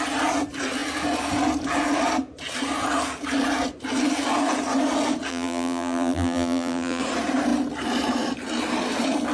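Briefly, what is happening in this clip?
Milk squirting from a cow's teats into a metal pail that holds frothy milk, hand-milking. It makes a steady rasping hiss, broken by a few short gaps.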